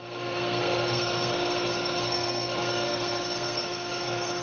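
Table saw running steadily while ripping a board down its centre line, a steady machine hum with a constant whine; it fades in over about the first second.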